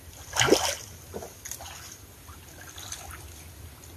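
A hooked tilapia splashing at the water's surface as it is reeled in to the rocky shore: one loud splash just under a second in, then smaller splashing and water movement.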